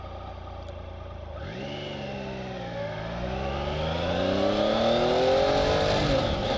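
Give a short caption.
Motorcycle engine on the move.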